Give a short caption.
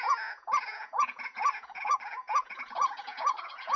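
Female white-breasted waterhen calling.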